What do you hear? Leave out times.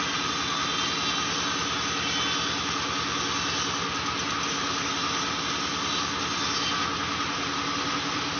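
Vertical band saw running steadily while its blade rips acacia logs lengthwise: a constant machine drone with a held low hum and a higher whine.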